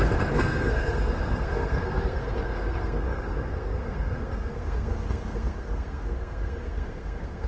ERM fieldwork -lone engine passing
a single engine passes on its way to the mine
Ida-Virumaa, Estonia